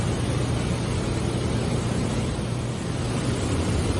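Canal narrowboat's diesel engine idling steadily in a lock: a constant low hum under an even rushing noise.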